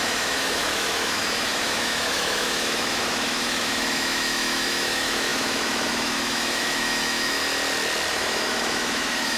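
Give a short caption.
Makita 18V X2 (36V) LXT brushless reciprocating saw on its higher speed setting, cutting through pressure-treated 4x6 lumber.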